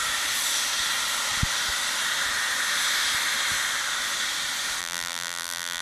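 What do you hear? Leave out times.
Geared Shay steam locomotives hissing steam steadily.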